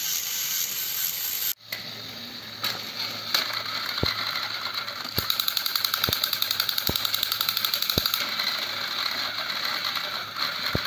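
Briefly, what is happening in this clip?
Small battery-powered toy train engines whirring, their gear motors and plastic wheels buzzing with rapid ticking and frequent plastic clicks and clatter as the engines and wagons knock about and tip over.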